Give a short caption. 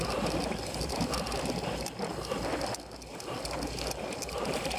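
Cyclocross bicycle ridden over rough, bumpy grass: a continuous rattling clatter of chain, drivetrain and frame.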